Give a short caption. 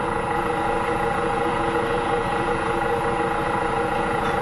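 Small electric drill running steadily, driving a 1.2 mm bit through a cast-iron axle box cover into the axle box beneath.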